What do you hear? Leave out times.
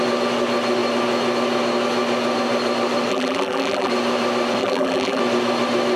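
Metal lathe running at a steady speed with a constant motor and drive hum while turning a taper on a copper rod held in a collet chuck.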